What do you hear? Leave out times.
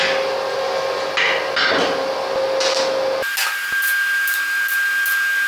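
Stick (arc) welding tack welds on a steel square-tube corner.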